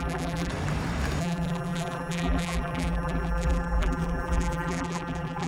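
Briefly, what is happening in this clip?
Road traffic: car engines and tyres running by, a steady low hum of passing vehicles.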